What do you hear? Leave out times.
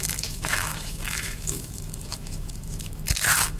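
Dry soap curls crunching and crumbling as a soap-curl teddy bear is crushed: crisp, crackly crumbling.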